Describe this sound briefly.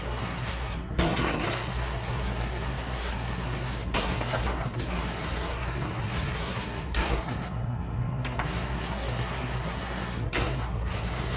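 Commercial pre-rinse sprayer hissing as it sprays water over stainless-steel tongs.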